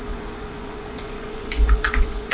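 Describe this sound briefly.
Several faint clicks of a computer mouse and keyboard, with a few low thumps on the desk, while mouse-dragged values are adjusted with Shift held; a faint steady hum runs underneath.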